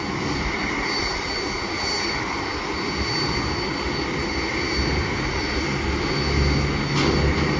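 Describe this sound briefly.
Steady jet aircraft noise across the airport apron, with a thin high whine over it, and wind buffeting the microphone.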